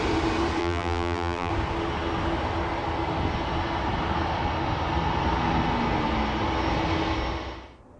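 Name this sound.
jet engine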